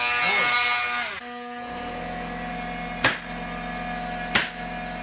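A cordless drill runs for about two seconds. After that, over a steady hum, a pneumatic framing nailer fires twice, a little over a second apart, driving nails into the plywood subfloor.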